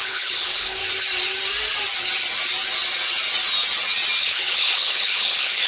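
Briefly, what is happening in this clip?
Parkside PWS 125 E4 angle grinder with a sanding disc working a rusty steel bar: a steady motor whine with the hiss of the abrasive on the metal.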